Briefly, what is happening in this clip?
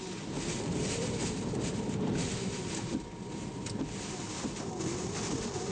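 Hurricane-force eyewall wind and driving rain battering a car, heard from inside it: a steady rushing noise with a whistling tone that wavers up and down in pitch.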